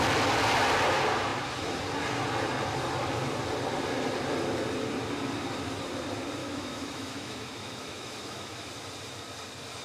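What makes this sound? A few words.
jet engine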